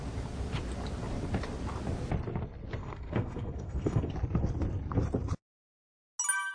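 Wooden camping cart rolling over paving stones, its wheels and frame rattling and knocking unevenly; the rattle cuts off suddenly. About six seconds in comes a short, bright ringing tone that fades quickly.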